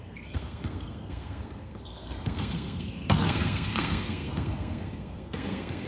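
Volleyballs being struck and bouncing on a wooden gym floor: a few sharp thuds, the loudest about three seconds in, echoing around a large hall.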